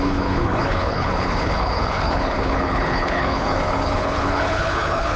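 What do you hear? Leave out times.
Nissan R32 Skyline GT-R race car's turbocharged engine under hard acceleration on track, heard from inside the cabin. Its revs climb and fall again and again through gear changes and braking, with three sharp cuts where it shifts.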